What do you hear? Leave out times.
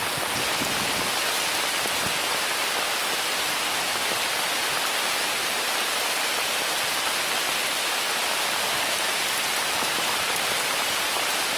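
Heavy rain pouring down steadily: an even, dense hiss of a downpour.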